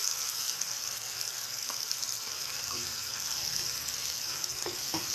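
Onions, green chillies and freshly added tomato-spice paste frying in oil in a kadai: a steady sizzle, with a few light scrapes of a wooden spatula stirring it.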